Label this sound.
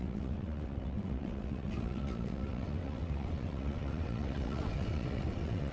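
train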